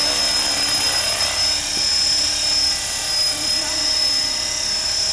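Align T-REX 450 electric RC helicopter hovering, its motor and rotor giving a steady high-pitched whine.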